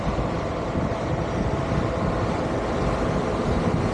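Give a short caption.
John Deere 9R590 tillage tractor running under load as it pulls a Nighthawk CC21 coulter chisel toward the listener. It is a steady engine sound that grows slightly louder as it approaches, with low rumble from wind on the microphone.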